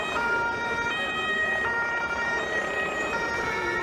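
Police two-tone siren, switching between a high note and a low note about every three-quarters of a second, with a second steady tone held above it. Shouting voices can be heard underneath.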